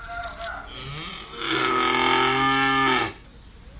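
A cow mooing once, one call of about two seconds that rises in pitch as it starts, holds steady, then cuts off abruptly.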